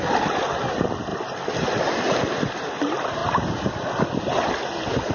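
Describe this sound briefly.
Shallow seawater sloshing and lapping around a camera held down in the water, with small irregular splashes.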